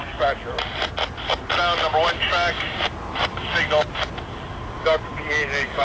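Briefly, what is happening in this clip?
Railroad radio voice transmissions over a scanner, several in a row that start and stop abruptly, over a low steady background rumble.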